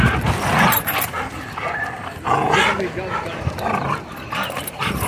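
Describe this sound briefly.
Dogs vocalizing during play, with bark-like sounds.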